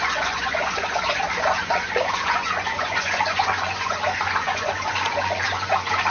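Trickling water with many small irregular drips, over a low steady hum.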